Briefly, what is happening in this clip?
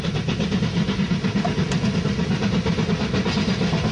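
Steam locomotive hauling a long freight train, working under load with a steady exhaust beat that grows louder as it approaches.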